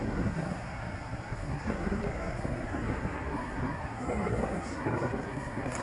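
Steady wind noise on the microphone over the faint, distant whine of a Dynam F4U Corsair electric RC model plane's motor as it comes in to land.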